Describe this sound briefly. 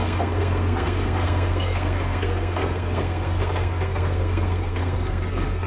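VIA Rail passenger train led by an EMD F40PH-2 diesel locomotive (16-cylinder two-stroke EMD 645 engine) approaching and passing.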